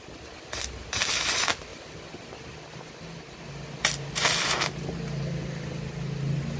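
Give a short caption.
Stick welder's arc on a rusted exhaust muffler pipe, being struck and run in short spurts to weld on a steel patch.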